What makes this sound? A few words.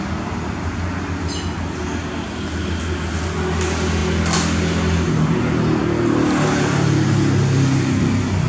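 motor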